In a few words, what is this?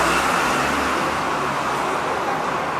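vehicle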